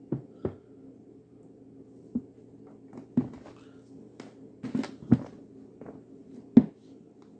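Nike Air Max sneaker soles stamping and stepping on a piece of bread on a wooden floor: a series of sharp knocks and taps, the loudest about six seconds in, over a steady low hum.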